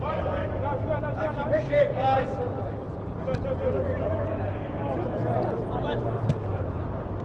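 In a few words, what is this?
voices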